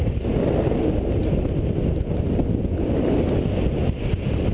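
Wind rushing and buffeting over a paraglider pilot's microphone in flight: a loud, steady, deep rumble with no clear pitch.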